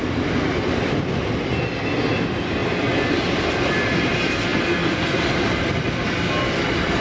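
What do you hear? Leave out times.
Container wagons of an intermodal freight train rolling past: a steady, continuous noise of wagon wheels running on the rails.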